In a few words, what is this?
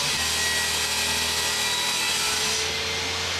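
power tool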